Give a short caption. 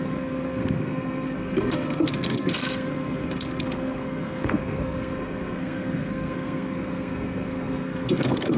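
Steel balls of an excavator swing bearing clicking and clinking as they are fed one by one through the loading hole into the raceway, in several clusters of sharp metallic clicks.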